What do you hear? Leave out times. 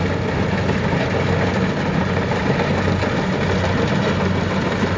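Kubota DC-70 Plus combine harvesters running while cutting rice: a steady diesel engine drone with the clatter of the cutting and threshing gear.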